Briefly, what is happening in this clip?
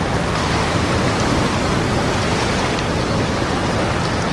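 Motor yachts cruising past under engine power, a low steady engine hum over the wash of choppy river water and wind.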